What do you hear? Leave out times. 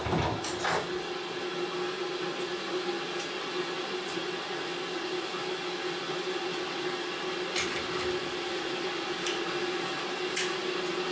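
Merguez sausages, white beans and egg sizzling gently in a de Buyer iron pan, over a steady hum.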